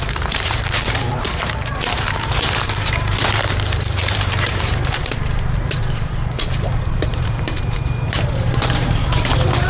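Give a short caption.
Dry bamboo stems and straw being pulled aside and dug through by hand and with a machete: irregular crackles, snaps and scrapes of brittle stems and soil. A steady high insect trill runs underneath.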